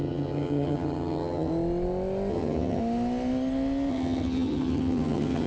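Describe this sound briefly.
Motorcycle engine running steadily with wind noise.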